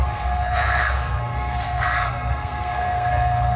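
Corded Andis T-Outliner hair trimmer buzzing steadily as its blade is run back and forth over the stubble on a shaved head. It turns briefly hissier about a second and one and a half seconds in.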